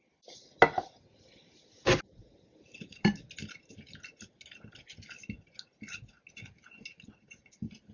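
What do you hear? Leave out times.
Food being prepared, with no speech.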